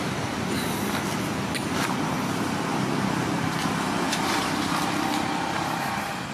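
Steady outdoor background rumble with a few short, sharp crackles, typical of dry leaf litter stirred as monkeys move across it. The rumble eases slightly near the end.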